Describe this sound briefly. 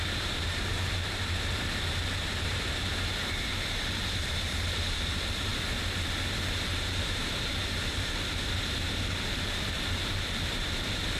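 Suzuki Bandit's inline-four running at a steady cruising speed, heard as a constant drone mixed with wind rush on the camera microphone, with no revving or gear changes.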